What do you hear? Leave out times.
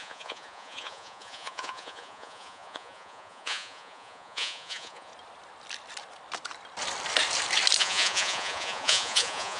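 Hatchet splitting kindling on a wooden chopping block.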